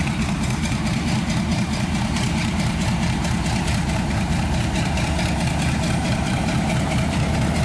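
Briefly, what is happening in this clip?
Bangladesh Railway diesel locomotive's engine running with a deep, steady drone as it hauls a passenger train away from the station and past. Later the coaches roll by, with faint higher sliding tones over the engine sound.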